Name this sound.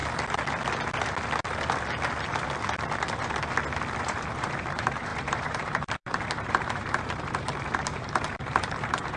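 applause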